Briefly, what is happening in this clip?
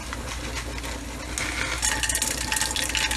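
Dried manathakkali (black nightshade) berries frying in a little oil in a stainless steel pan.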